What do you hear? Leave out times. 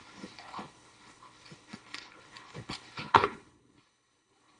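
Containers set down on a tabletop: a can of shaving cream and a plastic bottle of saline solution knocking onto the surface, with softer handling sounds. A few sharp knocks.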